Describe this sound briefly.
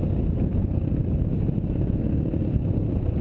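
Dirt bike engine running steadily while riding a dirt trail, heard from the bike the camera is mounted on.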